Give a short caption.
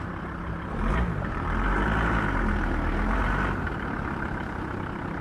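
A van's engine idling close by.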